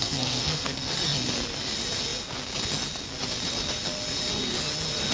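Loud, steady hiss and static from a radio recorded onto cassette, with faint, indistinct voices beneath it and a thin, steady high whine.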